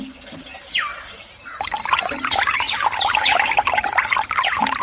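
A thin stream of water from a miniature hand pump's spout splashing into a small water-filled tank, starting about two seconds in. Before it, two short falling chirps.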